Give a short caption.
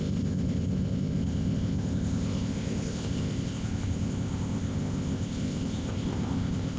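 Heavy truck's diesel engine running steadily under way, heard from inside the cab.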